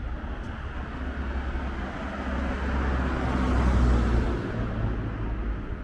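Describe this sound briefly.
City street traffic.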